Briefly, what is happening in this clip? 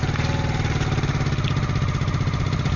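Small motorcycle engine running under load with three people aboard.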